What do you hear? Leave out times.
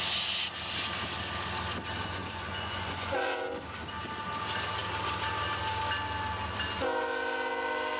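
Canadian Pacific diesel freight locomotives rumbling steadily and sounding a multi-note air horn.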